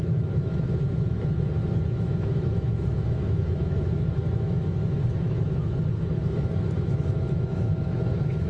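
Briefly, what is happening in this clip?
Boeing 777-200ER's GE90 turbofan engines at takeoff thrust, heard from inside the cabin through the takeoff roll and liftoff. A loud, steady deep rumble with a faint steady whine above it.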